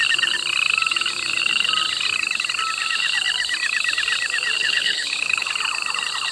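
Night chorus of chirping and trilling calls in the manner of frogs and insects: a short rising chirp repeats about twice a second over a fast pulsing trill, steady throughout.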